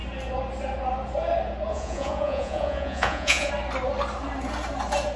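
A faint, indistinct voice with a couple of light clicks a little past the middle, over kitchen room tone.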